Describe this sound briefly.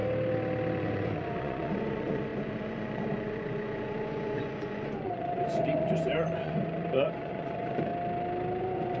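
Tractor engine running steadily, heard from inside the cab while pulling a lawn roller.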